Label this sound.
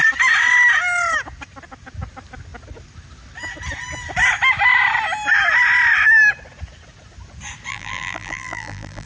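rooster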